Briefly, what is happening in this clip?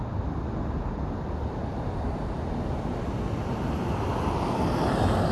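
Road traffic noise: a steady rumble of tyres and engines, with one vehicle passing by.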